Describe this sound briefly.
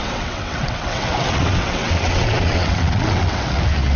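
Waves breaking and washing up on a sandy beach in repeated swells, with wind rumbling on the microphone.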